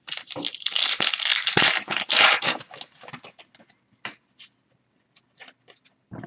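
A trading-card pack's wrapper being torn open and crinkled for about two and a half seconds, followed by light rustling and clicks as the cards are handled.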